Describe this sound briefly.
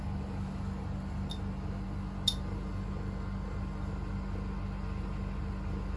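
Steady low electrical hum.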